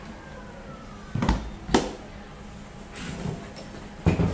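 A few short knocks and thuds of a hard plastic motorcycle top box being handled and moved, with the loudest cluster near the end.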